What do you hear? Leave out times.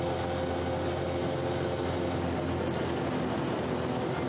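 1929 Ford Model AA truck's four-cylinder side-valve engine and drivetrain running steadily under way, with a steady whine over the engine note.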